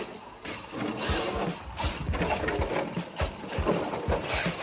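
Electric RC Ford F450 truck on a big brushless motor and 8S LiPo power being driven on carpet: the motor whines in uneven surges as the throttle is blipped, with tyres scrubbing the carpet and short knocks from the truck.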